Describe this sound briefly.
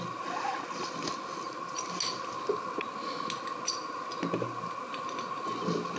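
Scattered sharp metallic clicks and clinks of a steel logging choker cable and its hook being handled and set around a felled log, over a faint steady high hum.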